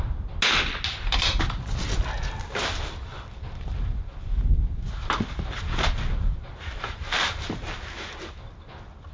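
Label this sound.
rifle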